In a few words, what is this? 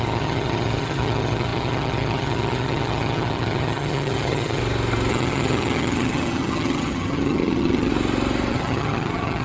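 mini dumper engine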